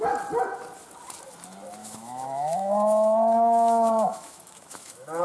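A cow lowing: a long moo that rises at first and then holds for a couple of seconds, followed by a second long moo near the end.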